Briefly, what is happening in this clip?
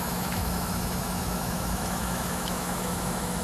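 Airbrush hissing as it sprays primer surfacer, over the steady low hum of a spray booth's fan motor.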